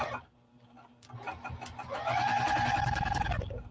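Domestic sewing machine stitching through soft vinyl and foam interfacing, feeding the work along on its own. It stops about half a second in, then starts again about a second in, builds up to a steady whine with rapid needle strokes, and stops just before the end.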